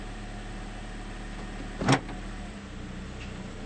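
Steady low hum of a Toyota Corolla idling, heard from inside the cabin, with one short sharp clunk about two seconds in.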